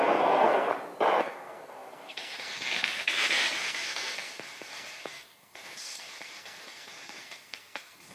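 Spirit box (sweeping radio scanner) running: loud bursts of static hiss at the start and again about half a second in, then choppy static broken by clicks that come faster near the end as it jumps from station to station.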